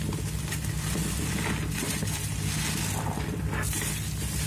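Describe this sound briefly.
Soap-soaked foam sponges, cut from mattress foam, squeezed and squished by gloved hands in thick suds: wet squelching and crackling foam.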